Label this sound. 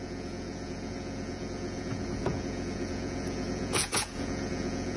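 nail gun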